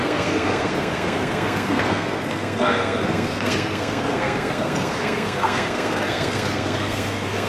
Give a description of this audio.
The walk from check-in to over-sized luggage check-in, up onto the balcony above the main arrival hall and back through a small cafe into the line for security screening.